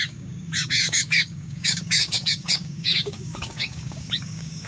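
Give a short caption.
Sooty-headed bulbuls calling while a wild bird fights a tethered decoy bulbul on the ground: scattered short chirps.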